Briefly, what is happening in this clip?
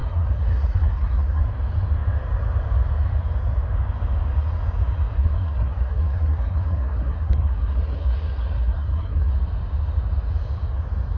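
Airbus A380's four jet engines at takeoff power, heard from a distance: a deep, steady rumble with a broad rushing noise on top, slowly growing quieter as the aircraft moves away.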